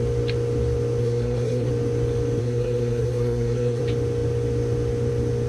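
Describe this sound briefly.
A faint, steady hum made of a low tone and a higher one.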